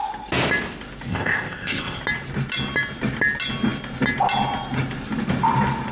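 Metal striking metal: a heavier knock about half a second in, then a run of ringing clinks and clanks about two a second, over a low steady hum. These are the work sounds of a coal-mine pithead.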